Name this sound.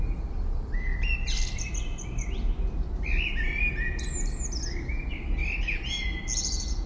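bird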